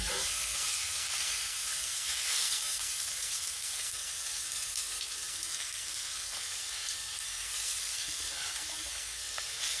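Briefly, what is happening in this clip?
Thin slices of pork neck sizzling in a frying pan.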